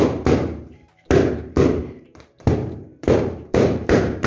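A quick, uneven string of about ten sharp bangs, each with a short fading tail, sounding like firecrackers going off.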